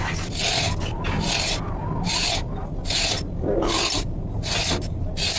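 Kitchen knife drawn through rolled-out maida dough and scraping on a stone slab: a series of short rasping strokes, about one every half-second to second, as the dough sheet is cut into strips.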